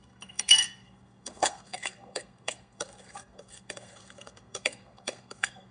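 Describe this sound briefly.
Metal spoon stirring flour and sugar in a glass mixing bowl, scraping and clinking against the glass in quick, irregular clicks.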